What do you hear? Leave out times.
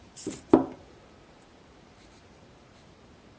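Small objects being handled on a workbench.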